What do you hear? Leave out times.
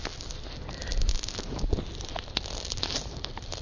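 Fingers massaging lotion over a silicone ear on a homemade binaural microphone.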